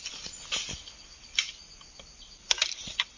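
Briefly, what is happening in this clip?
Machete chopping a green bamboo pole against a wooden log.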